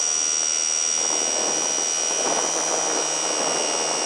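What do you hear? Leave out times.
Electric motor and propeller of a HobbyZone Super Cub RC plane heard from on board: a steady high whine over rushing air.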